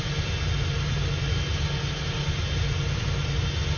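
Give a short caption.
Steady airliner cockpit background noise in flight: a constant low rumble with an even airflow hiss and a faint steady hum.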